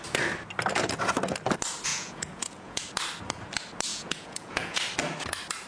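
Plastic Lego bricks clicking as they are pressed together and handled: a fast, irregular run of sharp clicks and taps.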